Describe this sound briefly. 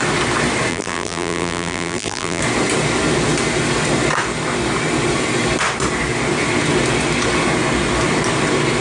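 Eggs being cracked one after another on the rim of a bowl.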